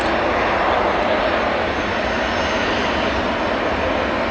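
Bombardier Learjet 60 business jet's twin turbofan engines running steadily at low power as the jet rolls along the ground: an even jet rush with no change in level.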